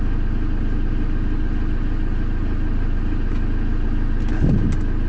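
Ford Transit 2.4 TDCi four-cylinder diesel engine idling steadily, heard from inside the cab.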